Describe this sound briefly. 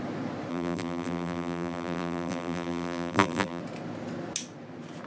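A plastic CD jewel case being handled and set down on cardboard.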